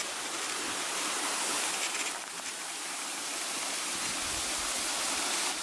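Stream water rushing over rocks, a steady hiss.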